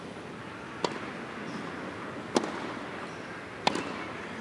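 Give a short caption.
Tennis rally.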